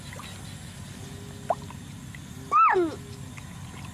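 A single short animal call about three seconds in, rising then falling in pitch, over low steady background noise.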